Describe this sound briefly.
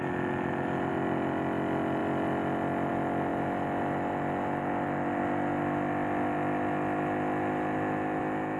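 Motorcycle engine running steadily under way, heard from the rider's seat, its pitch rising slowly as the bike pulls along.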